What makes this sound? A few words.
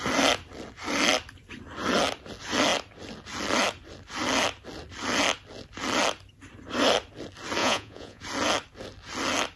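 chewing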